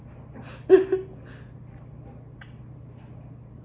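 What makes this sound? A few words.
straw sipping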